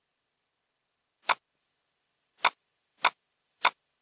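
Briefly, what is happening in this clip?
Computer mouse button clicking: about seventeen single, sharp clicks at uneven intervals, with silence between them.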